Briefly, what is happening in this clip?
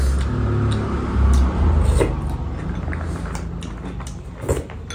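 Close eating sounds: chewing and wet lip smacks with scattered soft clicks, as biryani rice is eaten by hand off a banana leaf.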